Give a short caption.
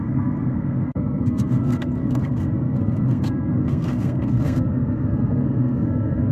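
Aluminium foil crinkling in two spells as a foil packet of vegetables is pulled open. Underneath is a loud, steady mechanical hum.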